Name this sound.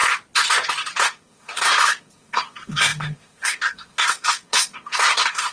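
handling noise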